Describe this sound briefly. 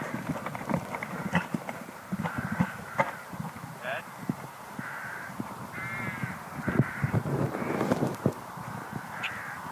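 Horse's hoofbeats on the sand arena surface.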